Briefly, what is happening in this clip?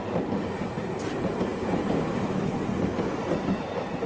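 JR 211 series electric train passing close at speed, its wheels clicking rapidly over the rail joints under the loud running noise of the cars and the growl of its traction motors as it accelerates.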